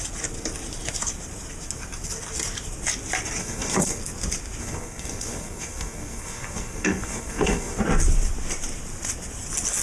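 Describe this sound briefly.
A small iron armature being rubbed back and forth by hand against a file and emery to polish it, a steady scraping.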